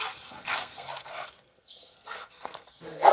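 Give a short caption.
Rottweiler barking in short bursts.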